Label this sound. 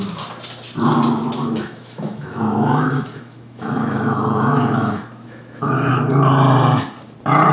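dog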